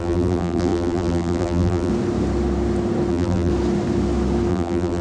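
Steady mechanical hum aboard a cruise ship, one constant tone, with wind and sea noise beneath it.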